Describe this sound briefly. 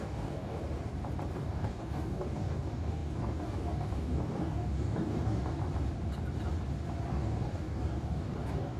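Toei Asakusa Line 5300 series subway car running, heard from inside the car directly above its VVVF inverter.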